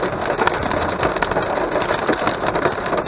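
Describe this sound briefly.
Heavy rain mixed with hail drumming on the car's roof and windshield, a dense, steady clatter of impacts heard from inside the car.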